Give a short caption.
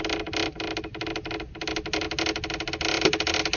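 Anco lift net being hauled up.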